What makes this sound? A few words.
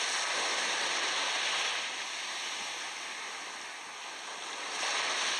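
waves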